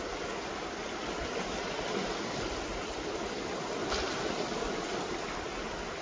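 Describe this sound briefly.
Small sea waves washing over and around shoreline boulders: a steady rush of churning, foaming water that swells and eases slightly.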